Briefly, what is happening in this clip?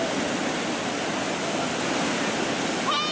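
Creek water pouring over a low weir into the pool below: a loud, steady rush that holds even throughout.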